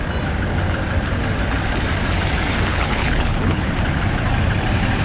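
Engines of a car and a minibus moving slowly at close range on a dirt street: a steady low rumble.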